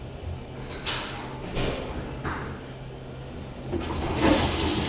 neoscenes: Flinders Street Station loo
Melbourne VIC, Australia